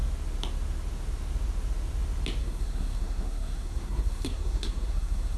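Five light, sharp clicks at irregular moments, two close together shortly before the end, over a steady low hum and faint hiss.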